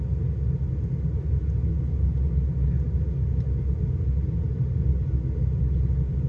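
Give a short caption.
Steady low rumble of an idling vehicle engine, heard from inside the cabin.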